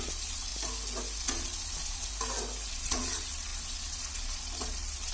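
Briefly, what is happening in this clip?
Sliced onions sizzling steadily in hot oil in a metal kadai, frying toward golden brown, with a metal slotted ladle scraping and clinking against the pan at irregular moments as they are stirred.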